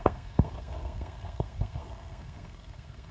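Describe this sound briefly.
Shallow water trickling over rocks.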